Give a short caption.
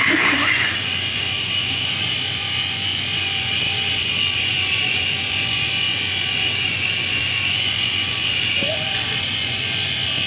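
Small remote-controlled toy helicopter flying: its tiny electric motor and rotor make a steady high-pitched whine.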